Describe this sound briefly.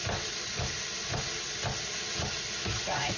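Mince browning and sizzling in an Instant Pot on sauté.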